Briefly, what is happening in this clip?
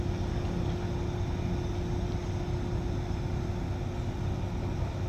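Heavy truck diesel engine running steadily, with a constant drone and no revving.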